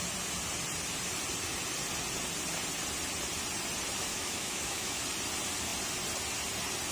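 Steady rushing noise of a tall waterfall plunging into its pool, an even roar with no breaks.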